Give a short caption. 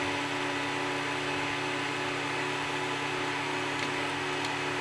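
Restored FuG 16 ZY VHF transceiver running: a steady machine-like whine made of several held tones over an even hiss, unchanging throughout.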